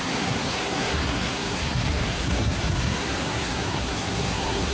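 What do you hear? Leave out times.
Large waterfall in flood, a heavy muddy torrent crashing into its plunge pool: a loud, steady rush of falling water.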